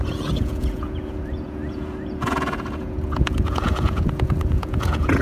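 A bay horse shaking itself off after getting up from rolling in the grass, then moving about. There is a loud burst of noise about two and a half seconds in and another near the end.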